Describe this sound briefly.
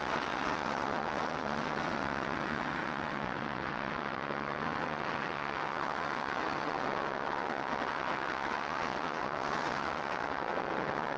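Road traffic passing steadily, a continuous rush of tyres and engines that swells and fades several times as vehicles go by.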